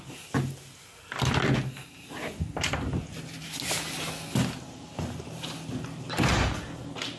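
A door being handled: two heavy thuds, about a second in and again near the end, with lighter knocks and clicks between.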